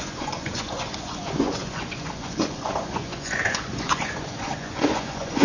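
Close-up chewing and biting of a sugar-crusted purple sweet: irregular crisp crunches and wet mouth clicks, with a few short squeaky mouth sounds.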